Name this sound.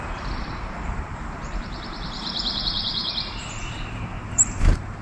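songbird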